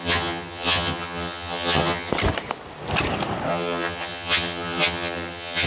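Hand hedge shears snipping hornbeam foliage: about eight sharp, irregularly spaced snips as the two steel blades close against each other.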